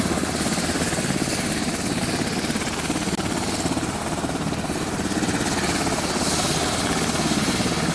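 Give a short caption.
Navy MH-60 Seahawk helicopter running on a carrier flight deck, rotors turning: a steady turbine and rotor noise.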